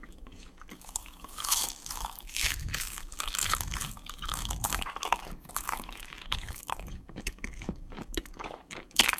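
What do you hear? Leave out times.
Close-miked eating of giant marshmallows: many soft, sticky clicks and crackles of chewing and biting.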